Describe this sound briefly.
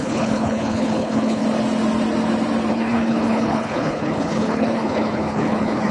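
Diesel engine of an XCMG XE215BR crawler excavator running steadily at working speed while it digs and dumps soil, a constant drone with no breaks.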